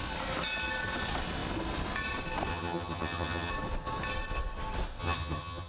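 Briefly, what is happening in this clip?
Train of passenger coaches rolling past close by behind a steam locomotive.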